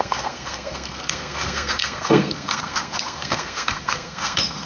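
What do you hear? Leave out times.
Small metallic clicks and light rattles from a pin-tumbler lock cylinder being taken apart by hand.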